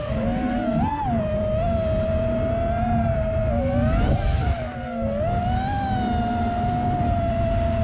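5-inch FPV racing quad's brushless motors and propellers whining, the pitch rising and falling with the throttle and dipping about halfway through before holding steady, with wind rumble on the onboard camera's microphone.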